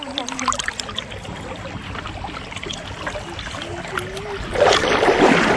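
Shallow stream water running and trickling over a stony bed, then a loud splashing rush of water close to the microphone about four and a half seconds in.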